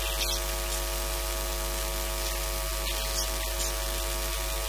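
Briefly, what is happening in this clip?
Steady electrical mains hum with hiss from the recording chain, unchanging throughout, with a few faint brief ticks.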